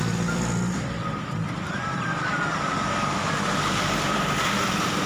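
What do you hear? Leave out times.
Small motor vehicles' engines running: a motor scooter rides in and a Suzuki van drives up and idles, a steady low engine hum.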